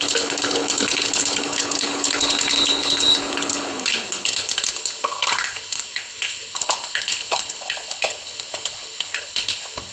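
Mustard seeds and fennel seeds crackling and popping in hot mustard oil for a tadka. The pops are dense at first and thin to scattered pops later. A steady low hum stops with a falling pitch about four seconds in.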